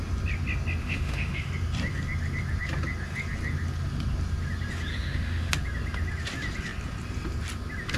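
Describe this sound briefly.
Songbirds singing in short, repeated chirping trills over a steady low rumble, with a few faint sharp clicks.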